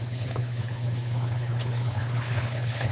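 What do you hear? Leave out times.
A steady low engine hum, like a motor running at idle, with a few faint ticks over it.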